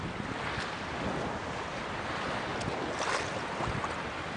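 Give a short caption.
Small lake waves lapping and splashing in irregular surges, with wind noise on the microphone.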